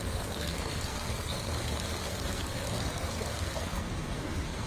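Water running steadily in a small spa pool, a continuous trickling sound without a break.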